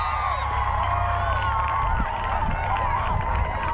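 Cheering right after a field hockey goal: several high-pitched voices shout and shriek together, with some long shouts held through the celebration.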